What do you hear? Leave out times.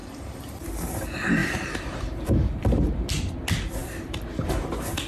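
Wet clay squelching under hands on a pottery wheel head.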